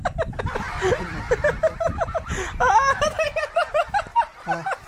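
A person laughing hard in several runs of quick, high-pitched ha-ha bursts with short breaks between them.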